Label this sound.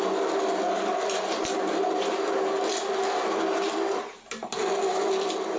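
immersion blender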